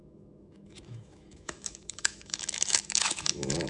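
Foil wrapper of a Pokémon Evolving Skies booster pack being torn open by hand. It starts with a few sharp crinkles about one and a half seconds in, then builds into dense crinkling and tearing of the foil.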